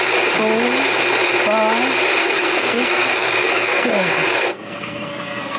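Electric coffee grinder running steadily as it grinds espresso beans, then cutting off abruptly near the end; the grind is being timed by a man counting aloud over it.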